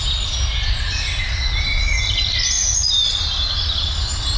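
Songbirds singing at once, overlapping chirps and warbles that grow busier and louder about three seconds in, over a low steady background rumble.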